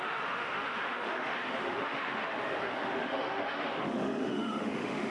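Steady loud din of a crowded wave pool: churning water and many voices blended together, with a few high shouts and shrieks from children after about four seconds.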